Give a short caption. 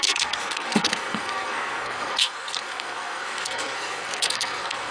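Hard plastic parts of a Generation 1 Transformers Sandstorm toy clicking and snapping as it is folded by hand from dune buggy into helicopter mode.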